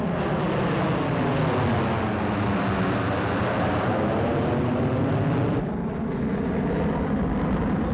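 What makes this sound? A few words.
jet aircraft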